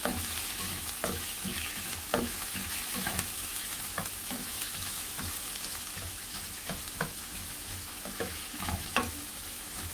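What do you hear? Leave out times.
Sliced onion and ginger sizzling in oil in a nonstick frying pan, with a steady hiss and scattered clicks and scrapes from a slotted spatula stirring them.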